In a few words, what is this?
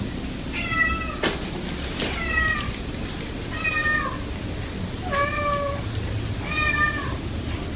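cat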